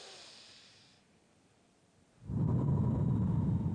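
A person's breathing into a microphone during a guided deep-breathing exercise: a faint breath in for about a second, a pause, then a long, loud breath out starting about two and a half seconds in, heard as low wind noise on the microphone.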